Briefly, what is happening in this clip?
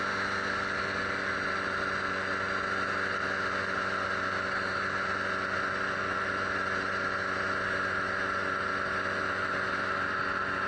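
Paramotor engine and propeller running steadily at flight power, an even unbroken drone with no change in pitch.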